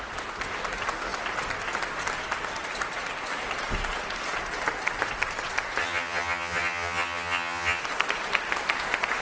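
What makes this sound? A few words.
applause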